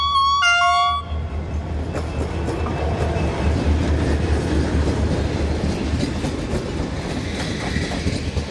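Locomotive horn sounded in three short notes, then the locomotive of the passenger train pulls past with a steady low engine throb, loudest as the cab goes by, and the coaches' wheels clicking over the rails.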